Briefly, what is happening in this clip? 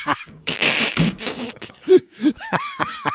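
People laughing and reacting with short non-speech vocal sounds.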